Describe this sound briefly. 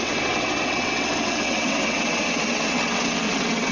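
Mil Mi-2 helicopter hovering low with a steady whine from its twin turboshaft engines over the thrum of the main rotor.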